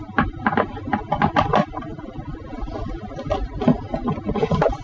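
Short clicks and knocks from the casing of a Bang & Olufsen Beoplay A2 speaker being handled and pressed back together, a quick run of clicks in the first two seconds and a few fainter ones later.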